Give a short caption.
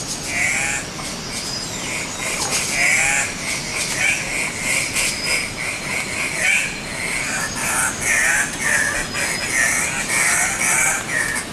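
Andean cock-of-the-rock calling.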